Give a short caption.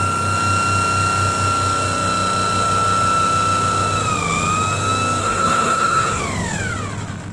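Motor-driven motorcycle magneto flywheel on a CDI spark-test rig, giving a high whine.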